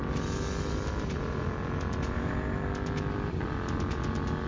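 Yamaha MT-07's parallel-twin engine running under load through a Mivv GP Pro exhaust. Its pitch climbs slowly, with two brief breaks about one and three seconds in.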